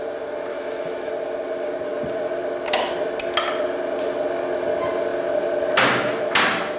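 Steady machine hum from laboratory test equipment. About two and a half seconds in come a few light knocks as the glass test cell of a chewing gum tester is lifted off its metal jaw, and near the end there are two short, loud rushing noises.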